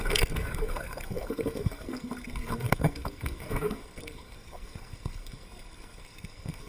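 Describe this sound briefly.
Swimmer's underwater camera picking up muffled water noise and gurgling.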